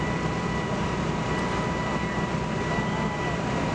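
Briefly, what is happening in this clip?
Steady rumble of fire apparatus engines running at a structure fire, with indistinct voices in the first part.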